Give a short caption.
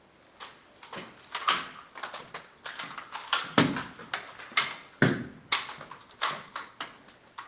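A rifle drill team's silent drill.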